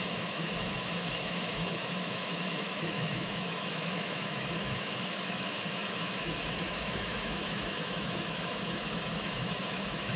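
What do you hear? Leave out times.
Elegoo Centauri Carbon enclosed FDM 3D printer running a print: a steady, quite loud whir of its fans and moving print head, with a faint low hum and a high whine held throughout.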